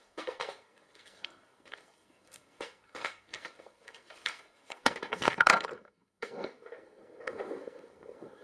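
Paper crinkling and rustling as paper planes are handled and thrown. About five seconds in comes a louder jumble of knocks and clatter as the camera is knocked off its stand into a lamp.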